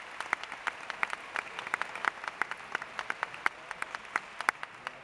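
Audience applauding: many hand claps, with single sharp claps standing out over a steady patter, thinning a little near the end.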